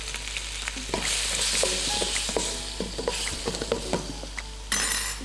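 Stir-fry sizzling in a hot stainless steel mixing bowl used in place of a wok, with repeated knocks and scrapes as the food is stirred, each knock leaving the bowl ringing briefly. The sizzle swells louder for about a second starting a second in, and again briefly near the end.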